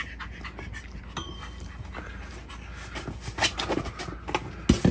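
Yorkie puppy panting hard during wild play, rustling about in a fleece blanket. Near the end there are several sharp knocks and thumps.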